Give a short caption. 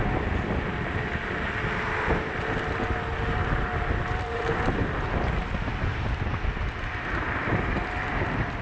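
Wind rushing over the microphone and road noise while riding an electric unicycle at speed at night.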